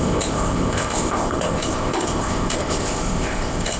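Steel ladle stirring thick spiced gravy in a stainless steel pan, with scattered light scrapes and clicks of metal against the pan over a steady low hum.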